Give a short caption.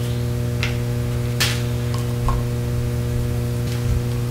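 A steady low hum in the workshop, with a few faint clicks and taps as a small syringe puts suspension oil into the fork lowers.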